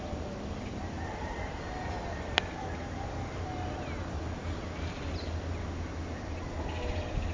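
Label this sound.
birds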